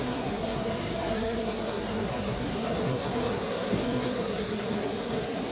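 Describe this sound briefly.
Steady electrical hum: a low buzzing tone with higher overtones over faint room hiss.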